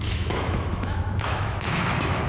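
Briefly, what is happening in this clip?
Badminton play on a hardwood gym floor: a string of sharp, irregular knocks from rackets hitting shuttlecocks and shoes striking the floor, over a steady low hum.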